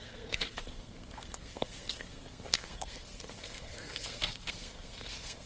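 Close-up chewing of a mouthful of fried pastry: irregular mouth clicks and soft crunches scattered through.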